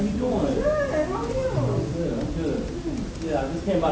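A person's voice, unclear speech or exclamations with pitch rising and falling throughout.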